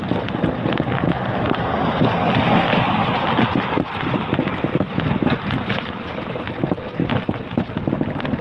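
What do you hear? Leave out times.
Footsteps and the clatter of the handheld or carried camera as someone walks along a paved sidewalk, a steady run of small knocks and taps.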